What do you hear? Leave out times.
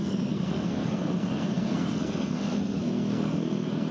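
Car driving along a road, heard from inside: steady engine and road noise.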